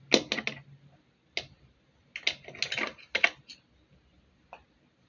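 Sharp clicks and short clattering taps of small plastic grooming items being handled, coming in irregular clusters about once a second.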